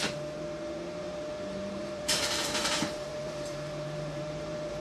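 Stick-welding arc from a 2.5 mm general-purpose rod at about 78 amps, crackling in short bursts while tacking thin exhaust pipe: the tail of one tack at the very start, then a second tack a little over two seconds in that lasts under a second.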